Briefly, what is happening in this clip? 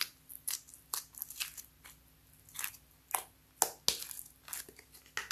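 Hands stretching, squeezing and mixing glossy slime: a string of short sticky clicks and pops.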